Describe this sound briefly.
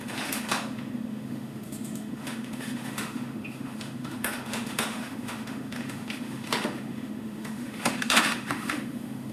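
Small packaging crinkling and rustling as it is handled and opened, with bursts of small sharp clicks and ticks.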